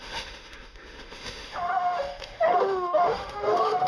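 Briquet hounds baying as they work a wild boar's scent line, giving drawn-out cries in several bouts, the last one held at a steady pitch.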